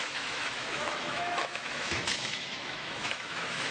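Hockey game heard from the stands: a steady arena din with crowd voices, broken by scattered sharp knocks and clacks of sticks and puck against the boards, the loudest about two seconds in.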